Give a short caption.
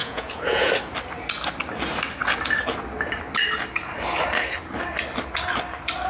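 Close-up eating sounds: grilled apple snail shells clicking and tapping against each other and a ceramic plate as a toothpick pries out the meat. Mouth sounds of eating come in between the clicks.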